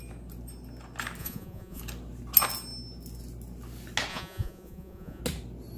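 A loose chainsaw chain clinking and jangling as it is lifted and handled, with a few short sharp metallic clicks, the loudest about two and a half seconds in.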